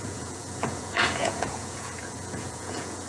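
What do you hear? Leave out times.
A metal fork clicking against a black plastic TV dinner tray.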